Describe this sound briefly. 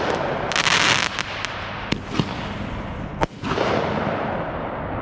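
Aerial fireworks going off in quick succession.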